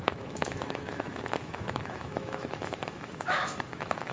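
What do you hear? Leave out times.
Rain falling on brick and concrete, heard as a dense, steady patter of many separate drops striking close by.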